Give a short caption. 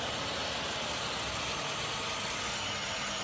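A full-size yellow school bus's engine running steadily as the bus turns and drives past, with a steady level of engine and road noise.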